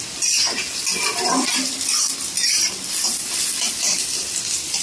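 Carrots, capsicum and onion stir-frying in hot oil in a karahi, sizzling, with a spatula scraping and stirring through them in repeated irregular strokes.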